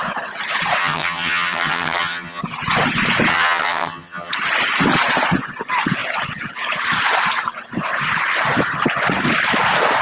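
Sea water washing and sloshing in repeated surges, rising and falling every second or two, with small splashes and knocks.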